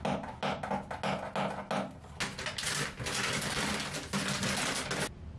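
Cardboard hair-dye box being opened and its paper instruction leaflet pulled out and unfolded. First come a string of sharp clicks and snaps from the box, then a dense papery crinkling for a couple of seconds from about halfway, and this stops shortly before the end.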